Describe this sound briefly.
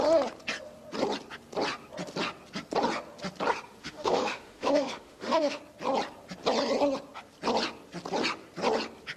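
Dog barking excitedly.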